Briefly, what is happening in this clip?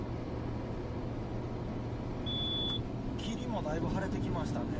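Steady engine and road noise inside a truck's cab at expressway speed, with a constant low hum.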